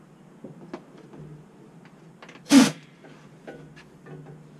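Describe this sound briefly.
Small clicks and knocks of a power tool and socket being handled.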